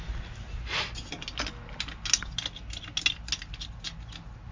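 Hand tools clicking and clinking on the exhaust mounting bolts: an irregular run of sharp metal ticks.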